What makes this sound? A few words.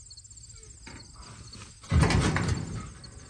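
vehicle engine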